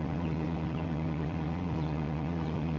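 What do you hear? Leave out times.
A narrowboat's engine running steadily while under way, an even low drone.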